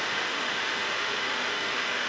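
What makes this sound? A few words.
lathe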